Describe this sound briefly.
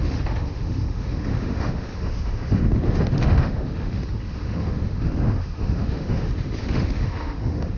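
Wind rumbling on the microphone of a mountain bike riding fast down a dry dirt singletrack.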